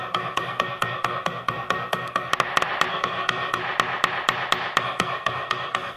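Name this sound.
power tool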